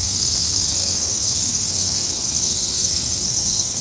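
A steady chorus of insects: a dense, high-pitched buzzing trill with no break.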